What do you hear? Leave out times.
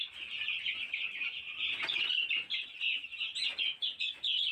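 Flock of nine-day-old broiler chicks peeping in a dense, continuous chorus.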